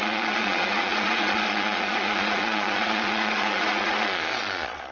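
Electric countertop blender running steadily, blending thick coconut milk with condensed milk. About four seconds in it is switched off and the motor winds down with a falling pitch, stopping near the end.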